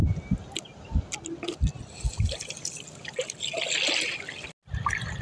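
Shallow seawater splashing and dripping, with scattered knocks and low bumps. A longer splashy rush comes about three and a half seconds in.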